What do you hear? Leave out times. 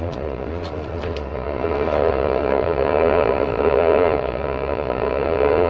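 Steady low hum.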